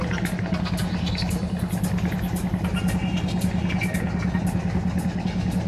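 Engine of a small wooden river boat running steadily, a fast, even low chugging.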